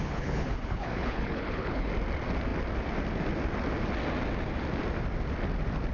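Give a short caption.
Air rushing over the microphone of a camera on a Diamond 1800 model aircraft in flight.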